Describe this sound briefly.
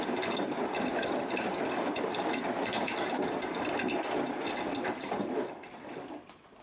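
Beko WMB81445L front-loading washing machine tumbling a wet load of clothes, its drum motor running and the water sloshing.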